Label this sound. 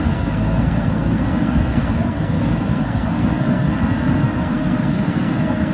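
backhoe loader engine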